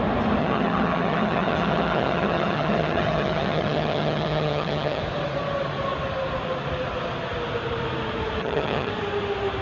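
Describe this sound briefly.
Rubber-tyred Sapporo Municipal Subway Tozai Line train pulling into the platform and braking.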